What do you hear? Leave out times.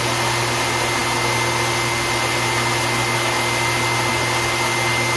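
High-velocity pet dryer blowing a dog's wet coat dry through its hose: a steady, unbroken rush of air with a constant motor whine that includes a high tone.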